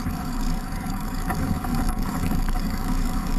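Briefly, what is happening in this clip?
Wind buffeting the microphone of a camera on a mountain bike descending fast, mixed with the rumble of wide knobby tyres rolling over packed snow.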